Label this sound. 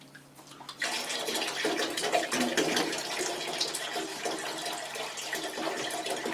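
pouring water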